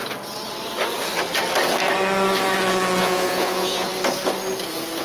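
Kyosho dNaNo 1:43-scale radio-controlled cars running on the track, their small electric motors giving a steady high whine that swells in the middle as cars pass. A few light clicks sound through it.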